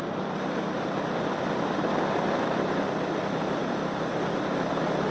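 Motorcycle cruising at a steady speed: a steady rush of wind and road noise over the microphone, with the engine's low drone underneath.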